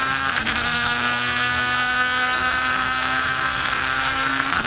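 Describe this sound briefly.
Onboard sound of an open-cockpit race car's engine at racing speed.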